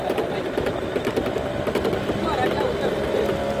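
Engine of a slow-moving motor vehicle running steadily, with many scattered rattling clicks over its hum.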